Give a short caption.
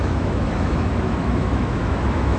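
City street traffic: a steady rumble and hiss of passing vehicles.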